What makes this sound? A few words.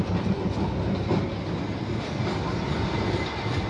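diesel locomotive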